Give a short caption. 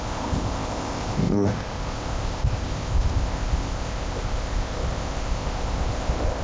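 A steady low rumble of background noise with no clear source.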